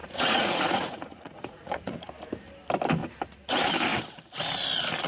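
Cordless power driver with a socket backing out a long bolt, running in short bursts: a long run near the start, a brief one in the middle, and another long run near the end.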